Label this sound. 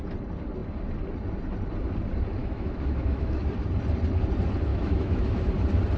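train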